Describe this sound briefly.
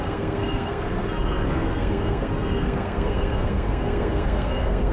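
City street traffic noise, with road vehicles passing.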